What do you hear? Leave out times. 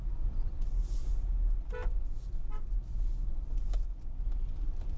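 Steady low rumble of a vehicle driving slowly along a rough, potholed road.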